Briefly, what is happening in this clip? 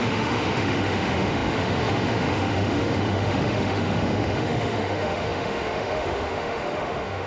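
A JR 285 series Sunrise Seto sleeper express electric train passing without stopping.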